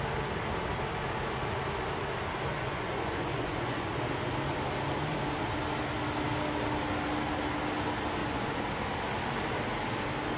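Steady rushing air and fan noise of a spray booth's ventilation running, with a faint hum that comes and goes past the middle.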